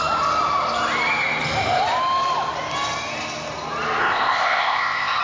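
Basketball shoes squeaking on a hardwood court during play: many short overlapping squeals that rise and fall in pitch. A ball bounce thuds about two seconds in.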